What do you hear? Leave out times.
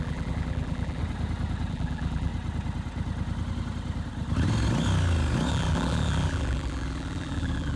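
Triumph Scrambler 1200 XE's 1200 cc parallel-twin engine idling steadily.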